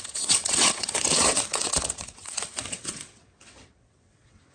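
A foil-wrapped Donruss Optic football card pack being torn open and crinkled, a dense crackling rustle that stops a little after three seconds in.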